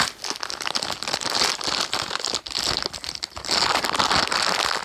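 Crinkly packaging being handled and torn open by hand: continuous crinkling and crackling with a sharp crackle just after the start and a denser stretch of crinkling near the end.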